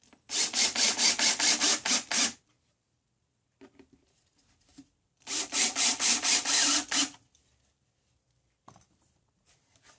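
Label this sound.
cordless drill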